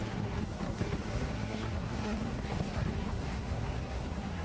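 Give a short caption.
DJI Phantom 2 quadcopter's motors and propellers humming steadily in flight, heard through the GoPro Hero3 mounted on it, with wind rushing across the microphone.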